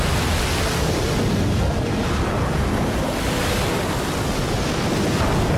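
Sea water surging: a steady rushing noise of waves and churning water.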